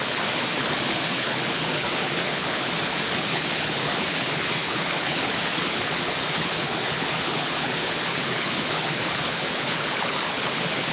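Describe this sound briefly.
Water running and splashing steadily over a stone as it is washed.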